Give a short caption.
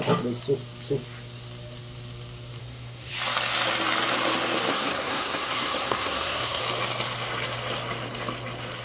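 A wooden spatula scrapes and taps around a non-stick wok as tomatoes, onions, garlic and miso sizzle in hot oil.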